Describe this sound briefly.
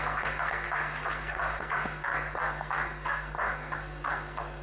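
Scattered applause from a small audience.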